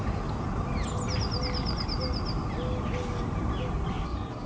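Birds chirping, with a rapid high trill of about nine notes a little over a second in, over a steady low background rumble.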